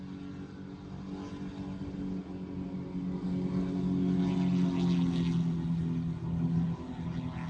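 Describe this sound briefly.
A light propeller aircraft taking off.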